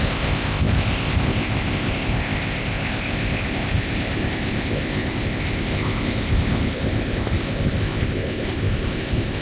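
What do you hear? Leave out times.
Steady rush of a tall single-drop waterfall pouring over a cliff edge: an even, unbroken noise with a heavy low rumble.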